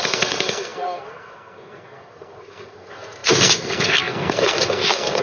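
A fast burst of automatic gunfire lasting about a second cuts off; after a lull, a heavy rifle shot goes off about three seconds in, followed by several more shots from the firing line.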